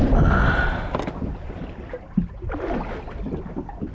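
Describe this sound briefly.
Water lapping and slapping against a small boat's hull, with wind rumbling on the microphone.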